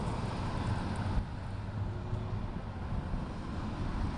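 Loud, steady rushing noise with a low rumble, from a hand covering and rubbing against the phone's microphone.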